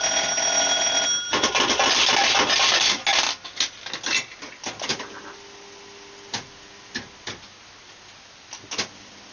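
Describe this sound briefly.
Bell Fruit Ten Up fruit machine being played.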